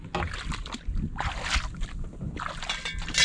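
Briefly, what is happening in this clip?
Wading through shallow water and mud on an oyster reef: a series of sloshing splashes.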